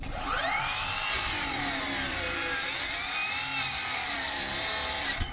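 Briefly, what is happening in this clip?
Mitre saw spinning up and cutting through aluminum square tubing, the motor's whine sagging and recovering under load, with a sharp high hiss while the blade is in the metal.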